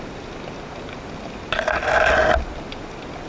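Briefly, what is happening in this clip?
Underwater ambience picked up by a camera in a waterproof housing: a steady faint hiss with scattered faint ticks.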